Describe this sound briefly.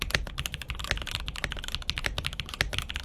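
Continuous fast typing on a Portico75 mechanical keyboard with Hippo linear switches and PBT keycaps, its case damped with silicone and felt.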